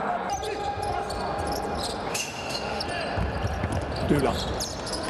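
Live game sound of basketball on an indoor hardwood court: the ball bouncing as it is dribbled, with short high squeaks and scattered voices in the hall.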